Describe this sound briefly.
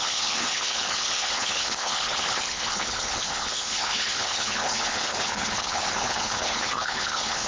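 Fish pieces frying in hot oil in a kadai: a loud, steady sizzle that starts abruptly.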